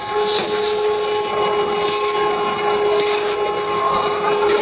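Vacuum cleaner running with a steady whine over its motor noise, used to clean a gas furnace's burner compartment.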